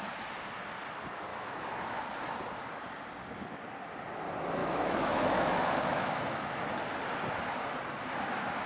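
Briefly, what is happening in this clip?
Traffic on a fast main road passing close by, with a steady road roar and vehicles swelling and fading as they go past.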